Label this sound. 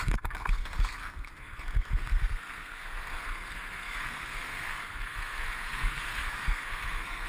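skis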